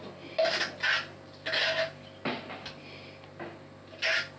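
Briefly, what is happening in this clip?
A metal utensil scraping and clinking against a metal bowl in irregular runs of short strokes with pauses between, as cream is scooped out and spread onto a cake layer.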